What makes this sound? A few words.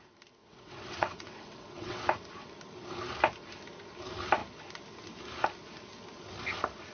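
knife chopping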